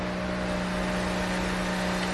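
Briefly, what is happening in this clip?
Heavy-machine engine sound running steadily.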